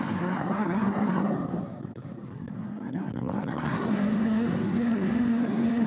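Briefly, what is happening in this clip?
Pontiac Trans Am's V8 running at cruising speed, a steady engine drone with road and wind noise heard from inside the car.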